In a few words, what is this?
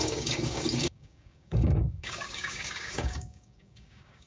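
kitchen tap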